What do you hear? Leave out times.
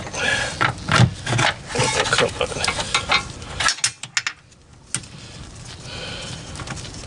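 Small metal clicks and taps of a brake-line fitting and its bolt being fiddled against a brake caliper while trying to start the bolt's thread, which won't catch.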